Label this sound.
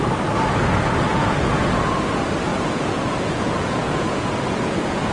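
ambient noise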